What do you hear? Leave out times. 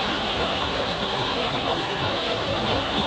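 Steady rushing of a muddy river flowing.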